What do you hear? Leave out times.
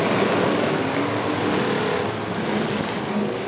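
Engines of several demolition-derby cars revving and running together as they ram one another, their pitch rising and falling, with a few sharp crashes now and then.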